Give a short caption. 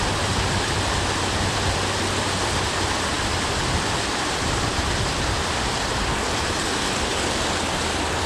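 Water pouring steadily over a low concrete dam spillway: a constant rushing noise with a low rumble underneath.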